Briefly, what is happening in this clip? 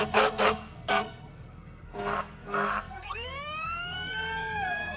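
Fire engines passing with their sirens going: several quick rising siren whoops, a stretch of siren stepping back and forth between two pitches, and repeated air horn blasts.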